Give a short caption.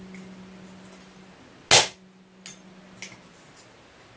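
Ball-peen hammer striking a steel chisel held on a steel leaf blank clamped in a bench vise.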